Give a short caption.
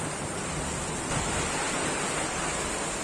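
Heavy Kalbaishakhi (nor'wester) downpour pouring steadily onto a road, an even, unbroken hiss of rain.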